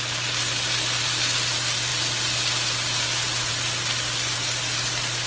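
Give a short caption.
Salmon pieces and breaded chicken pan-frying, a steady even sizzle, with a low steady hum underneath.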